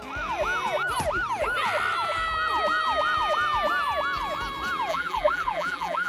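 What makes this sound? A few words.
siren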